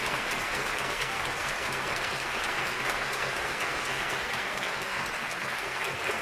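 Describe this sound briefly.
Audience applause in a concert hall.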